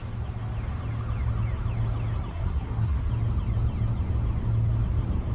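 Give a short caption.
A low steady hum with faint, repeated falling whistle-like tones above it, slowly swelling in level: an ambient sound-design drone.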